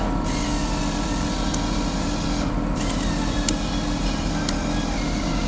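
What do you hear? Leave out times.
Steady mechanical hum made of several fixed tones, with a few faint clicks.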